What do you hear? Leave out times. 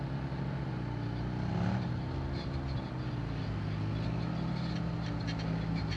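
Quad (ATV) engines running at low speed on a dirt track, pitch rising and falling as the throttle opens and closes.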